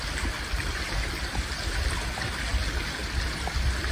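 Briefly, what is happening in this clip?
Flooded meltwater river running steadily past broken slabs of ice, with an uneven low rumble underneath.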